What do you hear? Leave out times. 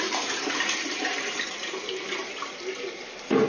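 Toilet flushing.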